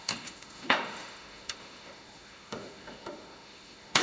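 Light metallic clinks of tools being handled, then, about four seconds in, a hammer strikes a steel bearing driver to seat an axle repair bearing on the van's rear axle: one sharp metal-on-metal hit with a ringing tail.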